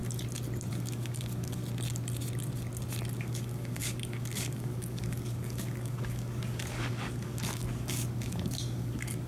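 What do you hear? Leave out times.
Siamese cat chewing and biting pieces of watermelon, making irregular runs of small wet clicks, over a steady low hum.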